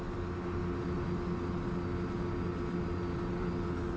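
Motorcycle engine running at steady revs while riding, a constant hum that holds one pitch throughout.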